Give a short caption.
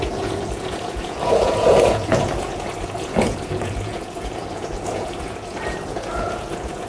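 Boiled rice being tipped from a steel tray into an aluminium cooking pot, layered over the curry: a soft sliding rush of rice with scattered knocks and scrapes of the tray's metal rim against the pot.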